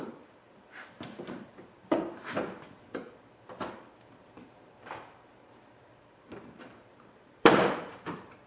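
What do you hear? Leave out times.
Plastic clicks and knocks from a Toyota Sienna's front corner lamp housing being worked loose from its clips by hand.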